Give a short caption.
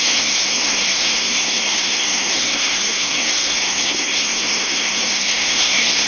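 Vertical band sawmill running and ripping teak timber: a steady, loud hiss of the blade in the wood.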